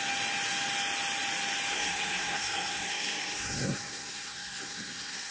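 Electric hand drill boring a small hole into a piston's ring groove: a steady whine with a hiss of cutting. About three seconds in, the bit comes out of the metal and the drill runs on more quietly, with a low thump just after.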